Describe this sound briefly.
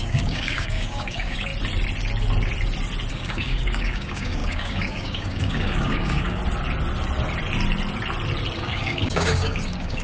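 Scallion pancakes shallow-frying in a large pan of hot oil.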